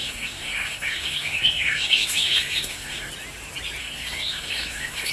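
Red-whiskered bulbuls singing and calling, a busy run of quick, overlapping chirpy phrases that cuts off suddenly near the end.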